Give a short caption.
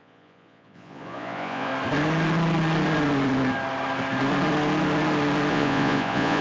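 Leaf blower running steadily, inflating a large weather balloon.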